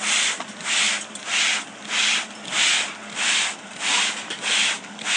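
Hand trigger spray bottle squeezed over and over, about twice a second, each squeeze a short hiss of water mist.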